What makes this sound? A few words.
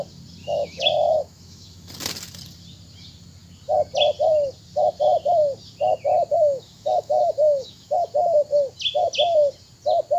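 dove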